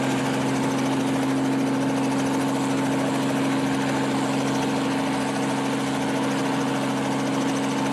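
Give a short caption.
Light helicopter running on its pad before take-off, a steady engine-and-rotor drone.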